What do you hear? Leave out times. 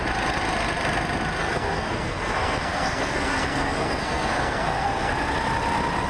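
Go-kart engine heard from on board, running continuously under a dense rush of noise, its pitch rising and falling over and over as the kart speeds up and slows through the corners.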